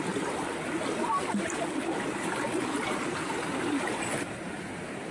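Shallow stream running over rocks, a steady rush of water, with one sharp knock about one and a half seconds in. About four and a half seconds in the water sound turns quieter and duller.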